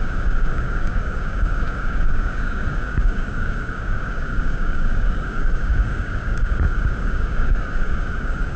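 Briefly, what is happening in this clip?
Low rumble of wind on the microphone, swelling in gusts, over a steady high hum.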